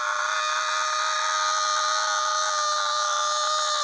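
A man's loud, long scream, held on one steady pitch without a break.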